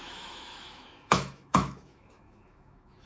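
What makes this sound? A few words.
mallet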